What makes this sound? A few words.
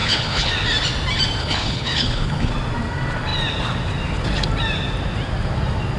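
animal calls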